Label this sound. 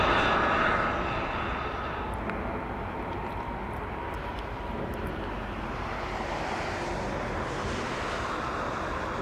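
jet engine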